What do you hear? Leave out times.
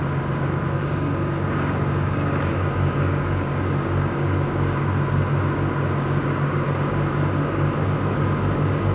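Tractor engine running steadily with an even throb.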